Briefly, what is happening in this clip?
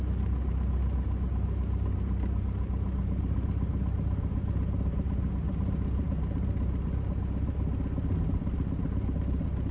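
Single-engine piston airplane's engine and propeller running steadily at low taxi power, heard from inside the cockpit as an even low rumble with a faint thin steady whine above it.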